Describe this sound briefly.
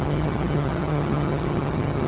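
Jet airliner engines.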